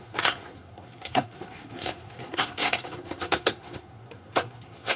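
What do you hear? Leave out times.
A cardboard shipping box being opened by hand.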